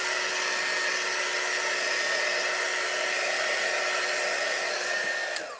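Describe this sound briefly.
Handheld craft heat gun running steadily: an even fan rush with a constant hum, drying freshly stencilled paint.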